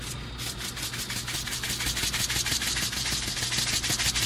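Roasted salt shaken from a shaker into a stainless steel mixing bowl: a rapid rattle of salt grains, several shakes a second, that grows louder and stops near the end.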